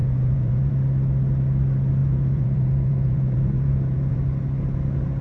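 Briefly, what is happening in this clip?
2022 Toyota GR86's 2.4-litre flat-four through an aftermarket cat-back exhaust, running at a steady engine speed with a constant drone.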